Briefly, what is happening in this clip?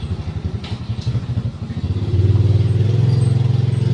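A motor vehicle's engine going by.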